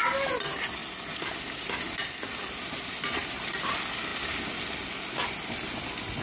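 Saltfish, sliced franks, onion and sweet peppers sizzling in oil in a pot while a metal spoon stirs them, clinking against the pot about five times.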